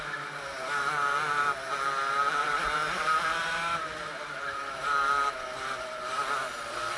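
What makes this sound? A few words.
kart engine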